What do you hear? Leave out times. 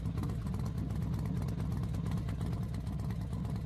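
Racing motorcycle engines running loudly at a steady pitch with a dense, rapid pulsing.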